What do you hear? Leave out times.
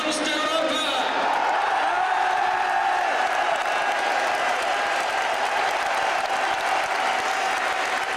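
Large football stadium crowd noise: a steady roar with voices shouting and chanting close by.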